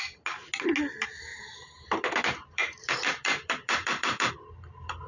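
An irregular run of sharp taps and knocks, some bunched in quick clusters.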